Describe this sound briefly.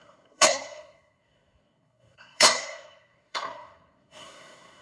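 Iron weight plates being loaded onto a Smith machine barbell: two loud metal clangs that ring on, with scraping as plates slide onto the sleeves.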